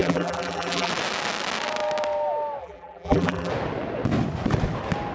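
Aerial fireworks bursting. A sharp bang at the start is followed by nearly three seconds of dense crackling. Another bang comes a little over three seconds in, then several sharp cracks.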